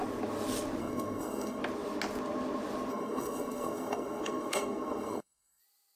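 Small clicks and taps of orange plastic hold-down clamps and a screwdriver being handled as a polycarbonate sheet is clamped to a plywood CNC bed, over a steady hum. A sharp click comes near the end, and then the sound cuts off abruptly to silence.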